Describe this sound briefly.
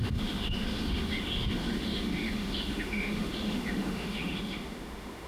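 Outdoor ambience of small birds chirping over irregular low rumbling buffets on the microphone.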